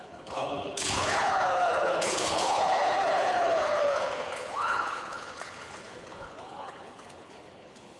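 Kendo fencers shouting kiai during an attack: one long wavering shout, then a shorter rising one about four and a half seconds in. Two sharp impacts from the exchange land about a half and two seconds in.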